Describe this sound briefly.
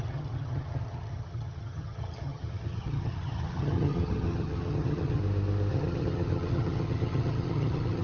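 Mitsubishi Fuso dump truck's diesel engine running.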